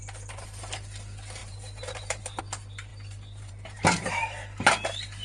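Screwdriver clicking and scraping against the plastic battery cover of a handheld Vax vacuum cleaner as it is pried open, with two louder knocks of the plastic housing near the end.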